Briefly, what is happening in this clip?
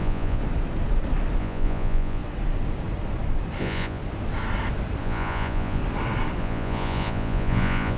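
Diesel engines of heavy lorries and a Volvo L180H wheel loader running at a beet pile.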